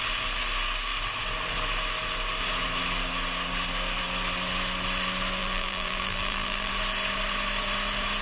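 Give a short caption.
Suzuki Swift's 1.3-litre G13B naturally aspirated four-cylinder engine pulling while driving, heard from outside the car under a steady rush of wind and road noise. The engine's pitch climbs gradually.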